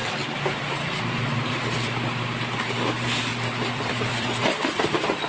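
Plastic wrapping and styrofoam packing rustling and crackling as they are pulled out of a cardboard box, with a burst of sharp crackles about four and a half seconds in. A steady low hum runs underneath and drops out near the end.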